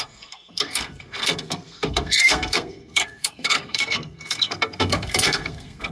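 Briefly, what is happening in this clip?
A ratcheting car bumper jack being pumped with its steel handle, the pawl clicking in irregular strokes.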